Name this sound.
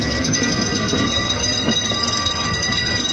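passenger train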